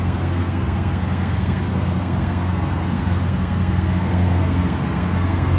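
Diesel engine of a parked tractor-trailer rig running at a steady idle: an even low hum.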